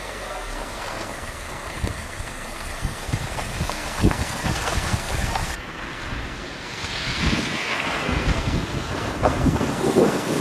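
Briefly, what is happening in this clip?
Wind buffeting the microphone over outdoor traffic noise, a steady rumble with scattered low thumps.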